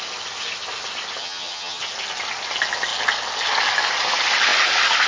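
Whole mojarra fish frying in very hot oil in a copper pot, a steady crackling sizzle. It gets louder about two-thirds of the way through as more fish are lowered into the oil.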